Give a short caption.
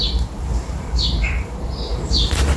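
Garden birds chirping over and over in short, high notes.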